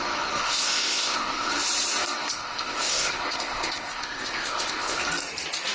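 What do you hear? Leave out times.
Water spraying up in a jet from a leak at a pipe fitting on top of a tank water heater and splashing back onto the tank top, a steady hiss and splash with a few louder surges.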